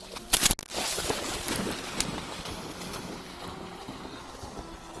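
A shotgun shot about half a second in, loud enough to clip, with a fainter second shot about two seconds in, then wind noise on the microphone.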